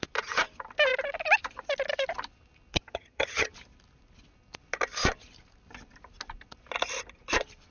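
DeWalt 12V cordless drill-driver running in short bursts about a second in, its motor whine wavering as it drives out a battery terminal bolt. Then several sharp metallic clicks and clinks as the bolt and cable lug are handled.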